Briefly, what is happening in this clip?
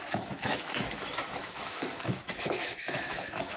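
A small cardboard box being cut with scissors and its flaps pulled open: a run of short crackles, scrapes and taps from the cardboard handling.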